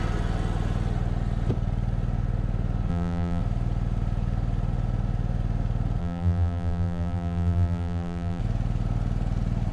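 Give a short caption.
Onan 5500 W RV generator's two-cylinder engine running steadily at constant speed under air-conditioner load, on its new carburetor, smoothly.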